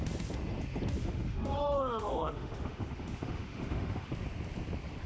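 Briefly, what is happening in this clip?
Strong wind buffeting the microphone over breaking surf, a dense low rumble. Short calls from a voice break in at intervals.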